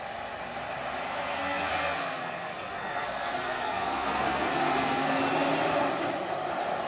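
Kenworth semi tractor's diesel engine and exhaust as the truck drives past. The sound grows louder as it approaches and is loudest about four and a half to five and a half seconds in, as it goes by.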